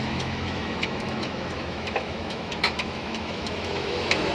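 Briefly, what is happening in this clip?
Scattered light metallic clicks and ticks from hand work with tools on an open Hino 500 truck cylinder head, around the camshaft gear and rocker arms. Under them runs a steady hum of vehicle engine noise that swells and fades.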